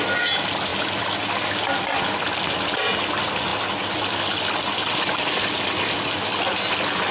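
Meat and yogurt masala sizzling and bubbling in an uncovered aluminium pot, stirred with a steel slotted spoon. A few sharp metal clinks in the first half as the lid and spoon touch the pot.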